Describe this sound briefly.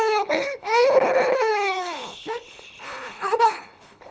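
Tired toddler crying: a few short cries.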